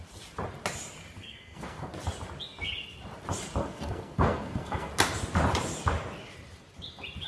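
Muay Thai sparring: gloved punches and shin kicks landing on gloves and shin guards, a string of sharp thuds that come fastest and strongest in the middle, with bare feet shifting on the ring canvas.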